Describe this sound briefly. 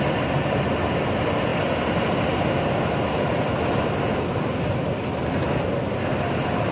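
Truck engine running with road noise, heard from inside the cab; a steady, loud drone.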